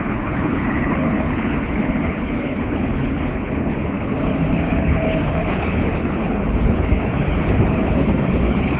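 Distant Alstom Citadis tram rolling across a long road-and-rail viaduct: a steady, even rumble with no distinct knocks or horn.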